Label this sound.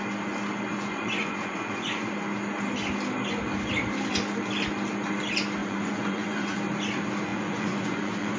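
budgerigar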